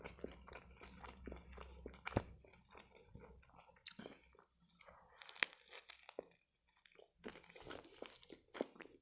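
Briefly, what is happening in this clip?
Close-miked chewing of a turkey shawarma in grilled lavash: many small irregular clicks.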